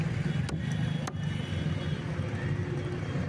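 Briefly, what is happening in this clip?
Steady low rumble of a vehicle engine running close by, with about three sharp knocks of a heavy knife chopping through fish on a wooden block.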